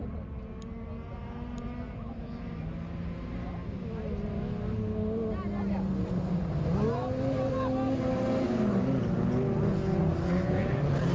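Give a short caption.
A pack of autocross cars racing on a dirt track, several engines revving up and down together as they pass.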